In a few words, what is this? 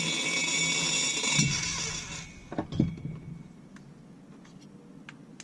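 rotary tool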